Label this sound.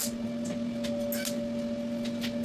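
arc welder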